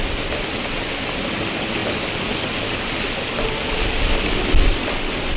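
Small waterfall pouring over a rock ledge into a shallow creek: a steady rush of falling water. Wind buffets the microphone in low gusts, the strongest about four and a half seconds in.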